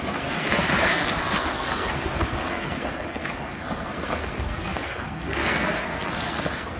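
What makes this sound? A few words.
waves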